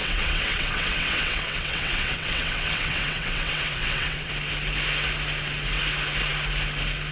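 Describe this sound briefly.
Sport motorcycle's engine running under way, with steady wind rush over the microphone.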